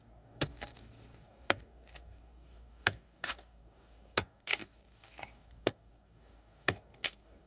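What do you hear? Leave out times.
Hammer blows on a short upright log of firewood.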